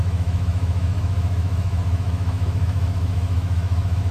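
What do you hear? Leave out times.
Steady low hum, as of a kitchen appliance fan, under a few light clicks of a plastic spatula against a stainless steel pan while vegetables are stirred.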